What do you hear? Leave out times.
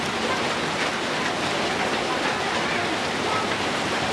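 Heavy rain pouring steadily onto a grass lawn, a dense even hiss.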